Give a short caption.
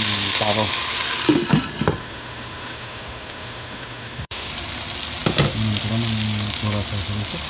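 Chorizo and onions sizzling as they fry in a pot, stirred with a wooden spoon that scrapes and knocks against the pan.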